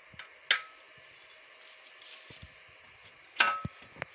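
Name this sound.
screws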